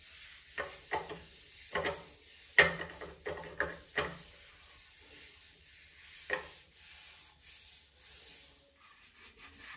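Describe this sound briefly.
Damp toilet paper being crumpled and handled.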